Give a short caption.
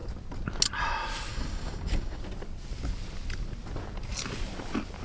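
A person eating a crunchy snack.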